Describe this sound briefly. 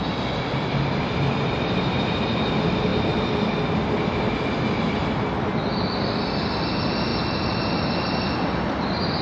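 Train wheels squealing against the rails over the steady rumble of a rolling train.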